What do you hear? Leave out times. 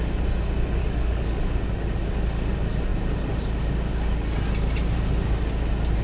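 Steady running noise of a motorbike being ridden along a street, a low rumble with no breaks.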